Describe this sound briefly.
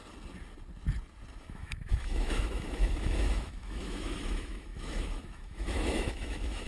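Snowboard sliding and carving down hard-packed snow.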